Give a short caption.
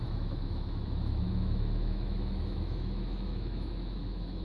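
Steady low rumble.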